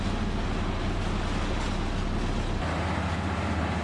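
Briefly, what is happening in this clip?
Motor grader's diesel engine running steadily with a low, droning hum.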